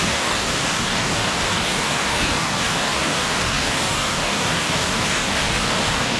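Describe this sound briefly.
Bash Bish Falls' final 60-to-80-foot drop: a steady, dense rush of heavy falling water, loud enough to drown out voices.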